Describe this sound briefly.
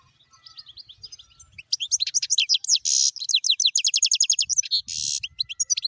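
Caged finches, a European goldfinch and a canary, singing in short bursts of fast, high trilling.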